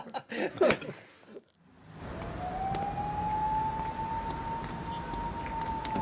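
Voices for about two seconds, then after a short break a steady low city rumble with a single long siren tone that slowly rises and then falls gently.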